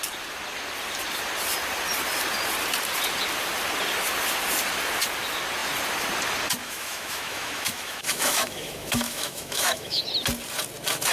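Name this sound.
bamboo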